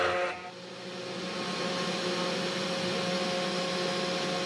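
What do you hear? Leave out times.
Desktop CNC router's spindle running steadily with its whine while a two-flute end mill cuts acrylic plastic.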